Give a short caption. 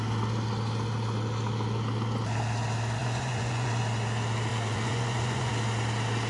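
Diesel engine of heavy construction machinery running steadily with a deep, even hum.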